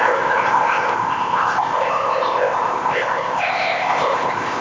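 Dogs barking and yelping without a break, a steady mix of overlapping dog voices filling a large indoor hall.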